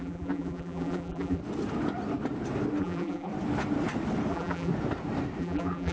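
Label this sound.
diesel locomotive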